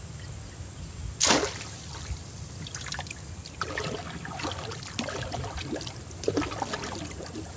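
One sharp splash about one and a half seconds in, then a wooden paddle dipping into the river, with small irregular splashes and water trickling and dripping off the blade.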